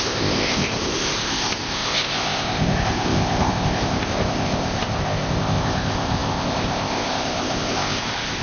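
Steady rushing engine and road noise inside a moving double-decker bus, with a low engine hum that fades near the end.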